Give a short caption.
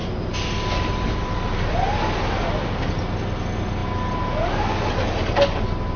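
Mercedes-Benz Citaro C2 Ü Hybrid city bus running with a low steady hum.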